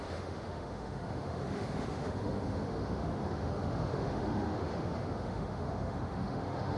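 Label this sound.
ship engine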